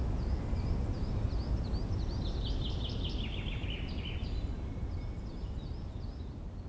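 Outdoor ambience: small birds singing in a series of short repeated chirps, with a louder trill about two seconds in, over a steady low background noise. The sound fades out near the end.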